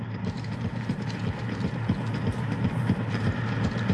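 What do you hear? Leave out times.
A steady low rumble with a deep hum fades in from silence and grows louder.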